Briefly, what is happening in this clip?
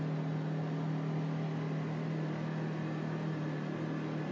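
Steam cleaning machine running steadily: a constant low hum with a broad hiss of the steam jet as it sprays mud and salt off a pickup truck's painted body panel.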